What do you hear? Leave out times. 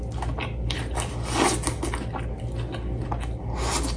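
Close-miked biting into a smash burger and chewing it: many short, irregular mouth clicks and crunches. A steady low hum runs underneath.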